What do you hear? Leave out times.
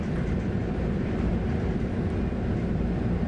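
Scania K280UB bus's 9.3-litre five-cylinder diesel running under way, heard from inside the cabin with steady road rumble and light rattles.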